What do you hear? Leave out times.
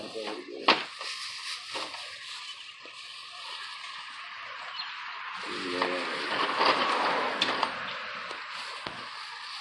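Cordless drill running in two short bursts.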